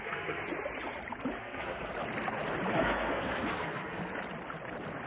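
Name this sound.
water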